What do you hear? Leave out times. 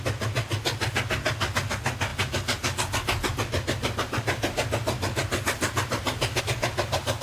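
Chinese QJ-class steam locomotive working hard under load: a loud, fast, even beat of exhaust chuffs over a steady low rumble.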